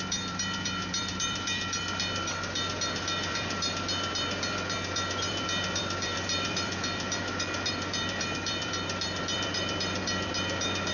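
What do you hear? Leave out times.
Diesel locomotive's engine running with a steady low drone.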